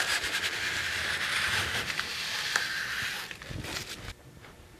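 Brown paper towel rubbing around the rim of a plastic tub, wiping off dry plaster, with a crinkly rustling scrape. It stops about three and a half seconds in.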